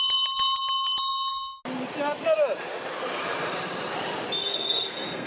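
A small bell trilling rapidly for about two seconds, then cutting off sharply. Busy street noise with voices follows, and a brief high steady tone sounds about four and a half seconds in.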